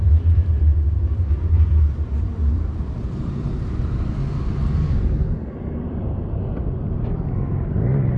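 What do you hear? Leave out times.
City road traffic.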